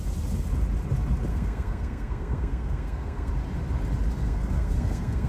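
A car driving along a road: a steady low rumble of tyre and engine noise.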